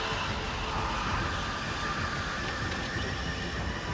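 Loud, steady road-traffic noise, the rushing rumble of vehicles passing close by on a multi-lane road.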